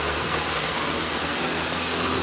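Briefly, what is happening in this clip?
Single-cylinder Yamaha Ténéré 250 motorcycle engine running under steady wind and road noise on the onboard microphone.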